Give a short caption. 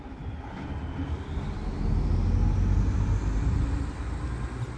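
UPS delivery truck driving past.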